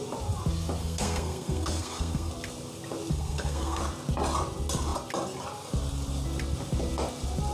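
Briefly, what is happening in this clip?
A spatula stirring and scraping scrambled egg and masala around a nonstick kadai, with frying sizzle underneath and irregular scrapes and knocks against the pan.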